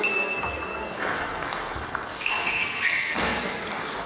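Table tennis rally: a celluloid-type ball knocking off bats and the table a few times, with short high squeaks from players' shoes on the sports-hall floor.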